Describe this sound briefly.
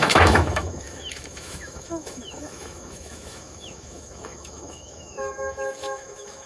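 Scattered sharp knocks, two of them much louder than the rest, over a faint steady high-pitched tone.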